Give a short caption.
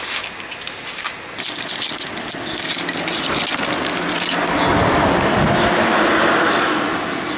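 Hands and tools working in a diesel 4x4's engine bay at an oil filter: scattered clicks and knocks of metal and plastic.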